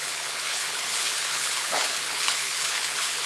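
Julienned carrot, cabbage and green capsicum sizzling steadily in oil in a frying pan while being sautéed, with a few faint taps.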